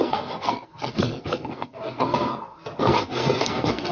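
Cardboard box flaps being pulled open by hand, an irregular rubbing and scraping of cardboard on cardboard that gets louder near the end.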